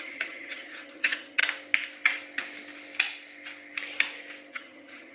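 A metal spoon scraping and clicking against a plate as it stirs dry breading of breadcrumbs, grated parmesan, parsley and paprika: short irregular scrapes, about two to three a second, thinning out near the end, over a steady low hum.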